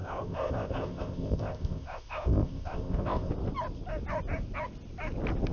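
Hunting hounds baying in a quick run of short yelps, about three a second, as they give tongue chasing game through reeds. Strong wind rumbles on the microphone underneath.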